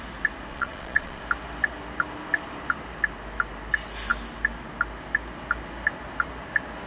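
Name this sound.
turn signal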